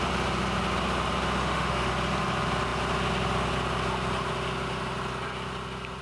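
Motorized outrigger boat's engine running steadily at cruising speed, with the hiss of water and wind over it. The sound fades away near the end and then cuts off.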